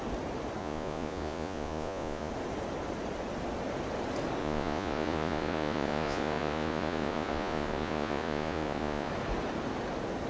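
Mountain wind blowing steadily, an even low rushing noise that swells a little toward the middle.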